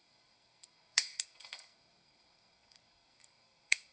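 Side cutters snipping off the surplus arm of a plastic cross servo arm: a sharp snap about a second in with a few small clicks after it, and a second snap near the end.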